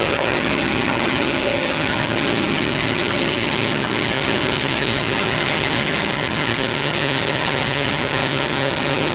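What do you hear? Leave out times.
Kobelco SK200 hydraulic excavator's diesel engine running steadily under working load as the machine swings its boom and bucket over a soil pile, with a steady tone held through the engine sound.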